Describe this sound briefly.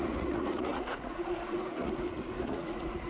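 Trek Slash mountain bike rolling fast down a dirt trail.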